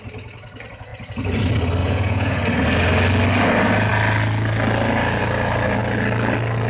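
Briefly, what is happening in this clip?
John Deere Gator 4x2 utility vehicle's engine running while driving, heard inside its cab, which is a little loud.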